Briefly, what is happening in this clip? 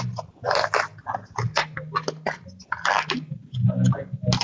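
Black Diamond hockey card packs being torn open and handled: a run of irregular crinkly wrapper rustles and card shuffling.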